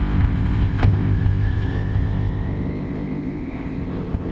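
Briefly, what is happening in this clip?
Cruiser motorcycle engine running under way with heavy wind and road noise.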